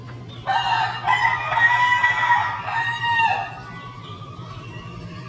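A rooster crowing once: a single loud call of about three seconds, starting about half a second in.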